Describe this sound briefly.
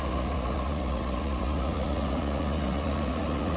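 JCB backhoe loader's diesel engine running at working revs, dropping briefly and climbing back up a few times.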